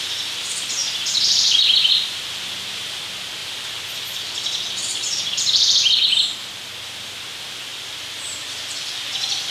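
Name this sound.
bird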